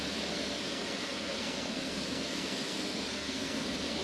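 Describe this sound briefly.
Electric marble floor grinding machine running steadily, its grinding head working over a marble floor, with a constant low motor hum under a broad grinding hiss.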